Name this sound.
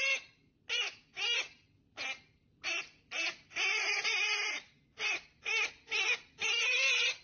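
conure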